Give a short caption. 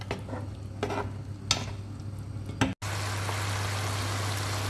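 A spoon clicking and scraping against a nonstick pan as chicken pieces are turned in their broth, a dozen or so light knocks.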